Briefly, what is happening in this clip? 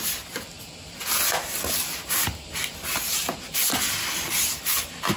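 A cardboard six-pack beer carrier scraping, rustling and knocking on a wooden floor as a cat pushes it around with its head inside.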